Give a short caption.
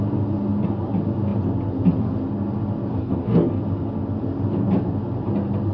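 Hyundai 110 excavator's diesel engine running steadily under load as the bucket pushes into a large tree.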